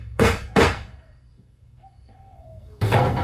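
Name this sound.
hammer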